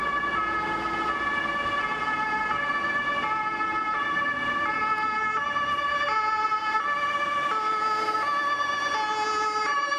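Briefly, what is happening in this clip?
German two-tone emergency-vehicle sirens (Martinshorn) sounding loudly, alternating between a high and a low note in a regular rhythm.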